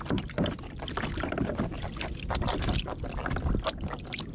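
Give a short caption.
Plastic sit-on-top kayak on the sea: water lapping against the hull over a steady low rumble, with a scattering of knocks and taps on the plastic, a few of them louder.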